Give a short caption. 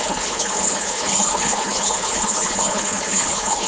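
Aquarium water running and splashing steadily without a break, with a steady low hum underneath.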